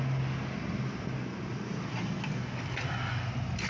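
A steady low motor hum, with several sharp clicks in the second half.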